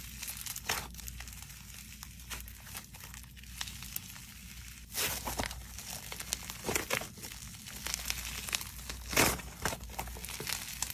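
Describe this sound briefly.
Slime being squeezed, stretched and pulled apart by hand: sticky crackling and popping.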